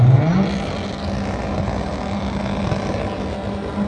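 A drag car's engine revs up about half a second in and is then held at high, steady revs, with a haze of noise over it. The pitch rises slightly again near the end.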